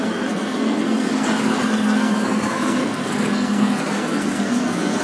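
Steady low engine hum of road traffic, a little louder through the middle.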